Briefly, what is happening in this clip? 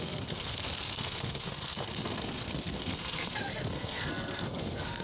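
Heavy wind buffeting on the microphone over a motorcycle engine running steadily while riding.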